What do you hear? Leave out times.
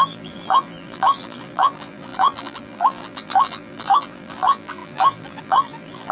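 White-breasted waterhen (ruak-ruak) calling.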